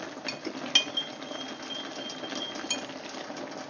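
Metal spoon clinking and scraping against a ceramic bowl as coconut milk is spooned out of it into the pan. A few sharp clicks, one about a second in that leaves the bowl ringing for about two seconds.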